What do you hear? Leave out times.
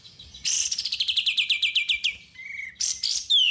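Kapas tembak bulbul singing: phrases of fast rattling trills alternating with runs of quick, falling whistled notes, repeated with short pauses between phrases.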